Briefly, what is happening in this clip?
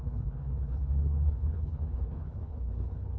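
Steady low background rumble with a faint constant hum, swelling and easing slowly; no distinct knocks or clinks of parts.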